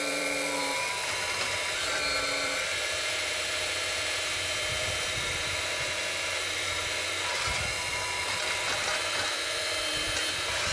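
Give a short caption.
Hydraulic pump of a radio-controlled 1:5 scale Menzi Muck A91 walking excavator running with a steady high whine. Its pitch dips several times as the boom and bucket move under load.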